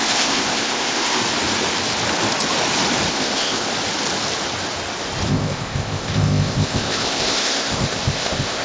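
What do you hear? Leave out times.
Small sea waves washing up and draining back on a sandy beach, a steady rushing wash.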